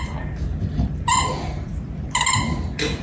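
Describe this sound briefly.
Dog's squeaky toy squeaking in short, sharp bursts as a dog chews it: five or six squeaks, the last few coming in quick pairs.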